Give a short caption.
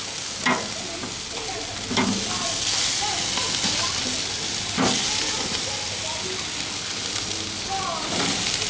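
Chicken wings sizzling on a high-heat charcoal barbecue grill as they are turned over, with a few sharp clicks.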